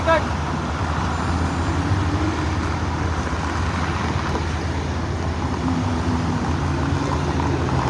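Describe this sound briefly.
Urban outdoor ambience.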